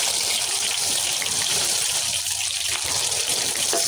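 Banana fritters deep-frying in a wok of hot oil: a steady, loud sizzle with small pops and crackles through it.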